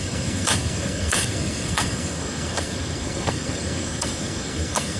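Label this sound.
impacts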